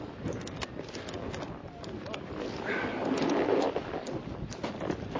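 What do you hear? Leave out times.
Snow scraping and crunching under a snowboard sliding down a groomed run, with irregular sharp clicks and knocks and wind buffeting the microphone.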